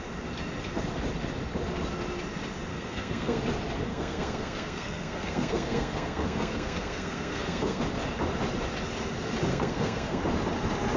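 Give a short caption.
Amtrak train of stainless-steel Amfleet coaches passing at speed, a continuous rumble with wheels clicking over the rail joints.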